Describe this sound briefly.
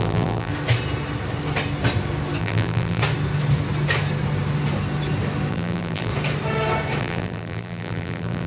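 Inside a moving air-conditioned passenger train coach: a steady low running hum, with wheels clicking over rail joints and points.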